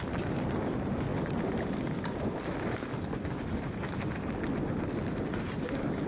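Mountain bike riding down a dirt forest trail: a steady rumble of tyres over the ground and wind on the microphone, with scattered sharp clicks and rattles.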